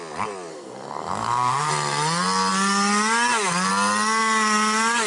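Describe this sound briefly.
Petrol chainsaw ripping a squared bayur log lengthwise along the grain.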